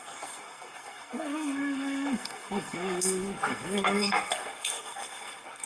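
Knife and fork clinking and scraping on a plate. A voice hums a long, level 'mmm' about a second in, then a two-part 'mm-hmm' in the middle.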